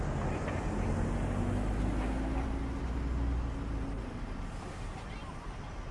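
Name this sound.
bus engine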